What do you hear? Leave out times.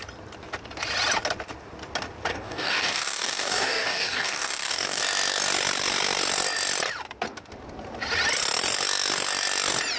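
Makita DHR400 36-volt cordless SDS-Max hammer breaking into the ground.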